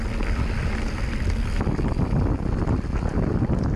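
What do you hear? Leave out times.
Wind buffeting the microphone of a handlebar camera as a mountain bike rolls fast along a gravel and dirt track, with tyre noise and the bike rattling over the rough ground.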